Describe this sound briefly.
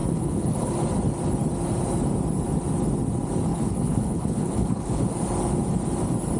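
Wind buffeting the microphone of an open-top Jeep on the move, over steady engine and road noise. A faint, thin high whine runs along on top.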